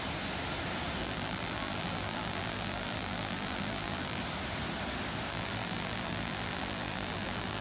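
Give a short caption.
A waterfall pouring over a broad rock ledge into a river: a steady rushing of falling water that does not let up.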